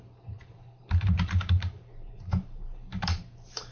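Computer keyboard being typed on: a few short clusters of keystrokes, the busiest about a second in.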